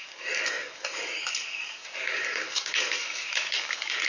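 A tube of tomato paste being squeezed out by hand: faint, scattered clicks and handling noise, a few sharper ticks in the second half.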